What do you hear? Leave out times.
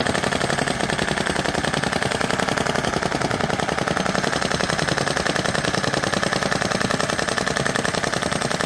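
Sai Hu SH-02 vacuum (flame-licker) model engine running on its alcohol flame: a rapid, even ticking of the engine firing and its reed valve snapping.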